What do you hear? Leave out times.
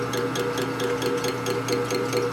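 Milling machine cutting an aluminum brake caliper bracket: a steady machine hum with a fast, even pulsing.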